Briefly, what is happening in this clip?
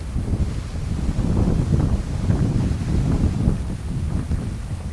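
Wind buffeting the microphone in uneven gusts.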